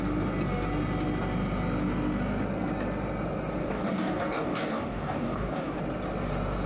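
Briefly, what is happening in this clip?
Diesel engines running steadily: a Tata Hitachi mini excavator working beside an idling Eicher tractor.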